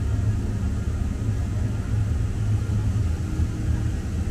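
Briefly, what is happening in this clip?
Steady low rumble of a Muni Metro Siemens S200 light-rail car running along the track, heard inside the passenger cabin.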